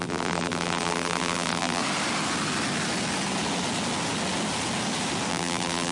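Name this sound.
jet engine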